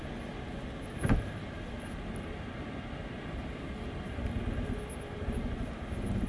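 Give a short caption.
Road noise inside a moving car's cabin at highway speed: a steady rumble of tyres and engine.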